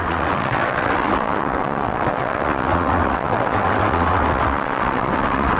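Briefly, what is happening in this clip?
Road traffic on the bridge roadway: cars passing one after another.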